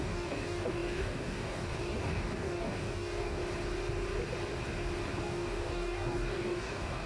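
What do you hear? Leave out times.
Inboard engine of a motorised outrigger boat running steadily while under way, a constant drone with a strong steady hum and low rumble.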